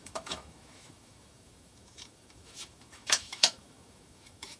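A few faint, irregular clicks and short scrapes of a metal palette knife against the paint palette while mixing oil paint, the sharpest pair a little past halfway.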